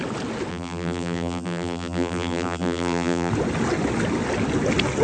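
Outdoor hot tub's jets bubbling and churning the water, a steady rushing burble. A short faint rising tone sounds near the end.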